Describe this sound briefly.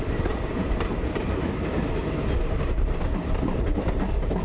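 Passenger train rolling out of a station, heard from an open coach doorway: a steady heavy rumble with wheels clicking over the rail joints.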